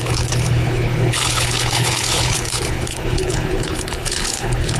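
Clear plastic packaging crinkling and rustling as it is handled, in a dense run of crackles about one and a half seconds in and scattered crackles after, over a low steady hum.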